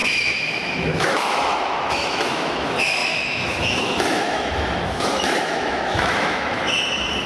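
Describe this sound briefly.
Squash rally: the ball repeatedly smacks off the rackets and the court walls, dozens of sharp hits, mixed with short high squeaks of players' shoes on the wooden floor.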